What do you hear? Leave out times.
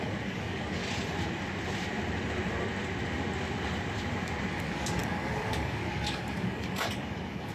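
ICE 4 high-speed train running at speed, heard from inside the passenger car: a steady rumble of wheels on rail with a faint whine from the traction motors. A few sharp clicks cut through.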